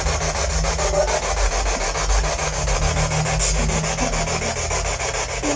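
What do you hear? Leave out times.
Spirit box (radio-sweep ghost box) hissing with radio static and interference, with a fast, even pulsing as it sweeps through stations.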